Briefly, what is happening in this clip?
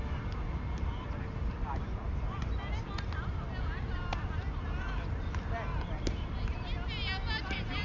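Distant, indistinct voices calling out across an open playing field, heard in short bursts, over a steady low rumble, with a few sharp clicks.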